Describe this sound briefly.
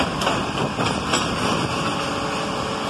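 NYC subway train of R160B cars passing on elevated track: loud wheel-and-rail noise with a rapid, regular clatter over rail joints.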